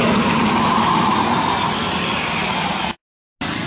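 Loud steady rushing background noise that swells in the first second or so. Near the end it cuts out to silence for about half a second, then returns.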